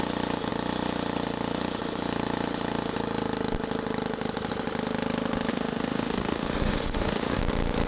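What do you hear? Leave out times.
George Punter 'Simple Simon' 25cc water-cooled four-stroke miniature engine running steadily.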